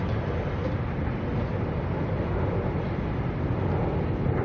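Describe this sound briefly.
Steady low rumble of vehicle and road traffic noise.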